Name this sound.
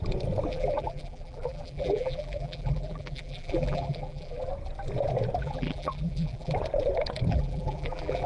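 water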